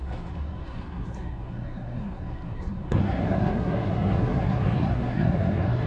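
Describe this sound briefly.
Scania OmniCity single-deck bus heard from inside the passenger cabin on the move: a steady diesel engine drone with road noise.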